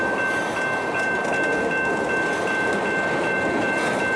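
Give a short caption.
Freight train of tank cars rolling past at steady speed: a continuous rumble and rattle of wheels on rail, with a steady high-pitched whine running over it.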